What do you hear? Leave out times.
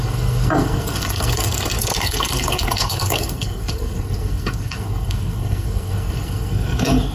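Cooked dal tipped from a steel pressure cooker into a pan of simmering spinach, sliding and splashing in with soft scrapes and clinks.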